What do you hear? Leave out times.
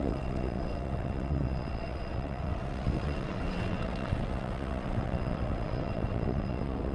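Norfolk Southern diesel-electric locomotive running at the head of a rock dump train: a steady low engine rumble, with a faint steady high-pitched whine above it.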